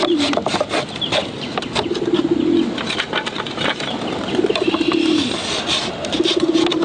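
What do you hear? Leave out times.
Doves cooing over and over, with sharp clicks and clatter of split bamboo slats knocking together as they are woven into a lattice.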